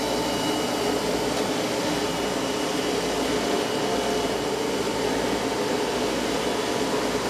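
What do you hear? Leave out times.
Teckwin TeckStorm UV flatbed inkjet printer running as it prints: a loud, steady whirring machine noise with a few steady hums in it.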